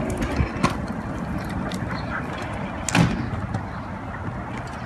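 Stunt scooter wheels rolling over rough asphalt, with one sharp clack of the scooter landing on the pavement about three seconds in and a couple of lighter knocks.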